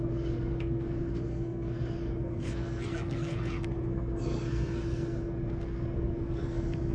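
Steady drone of the sportfishing boat's engine, holding one low pitch throughout, with a few short clicks and rattles from the rod and reel in the middle and near the end.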